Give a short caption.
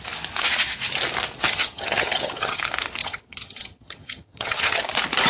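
Kitchen preparation noises.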